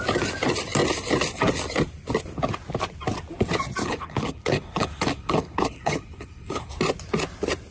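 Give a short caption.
Food being prepared by hand with kitchen utensils.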